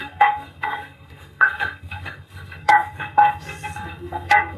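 A metal mixing bowl clinking and ringing as peyek batter of flour and peanuts is worked by hand in it: irregular knocks against the bowl, about five sharp ones, each leaving a short metallic ring.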